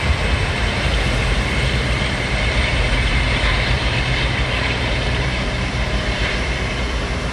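Freight train hauled by a DB class 233 diesel locomotive pulling away: a steady low rumble of the wagons and engine that slowly fades as the train recedes.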